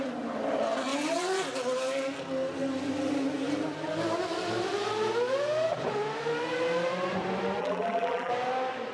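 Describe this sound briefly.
Formula 1 car engine running at high revs on a street circuit.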